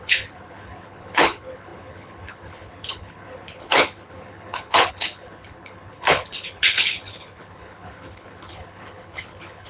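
A tape-wrapped cardboard parcel being slit open with a small knife: a series of short, sharp scrapes and rips with pauses between them, and one longer rip a little past halfway.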